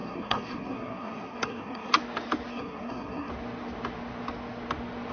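Light, irregular clicks and ticks of a screwdriver and fingers working self-tapping screws out of a plastic motorcycle headlight housing, over a steady background hum.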